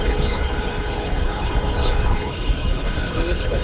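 Many car horns held down together, sounding as one steady chord of tones from a long line of taxis honking in protest, over a low rumble.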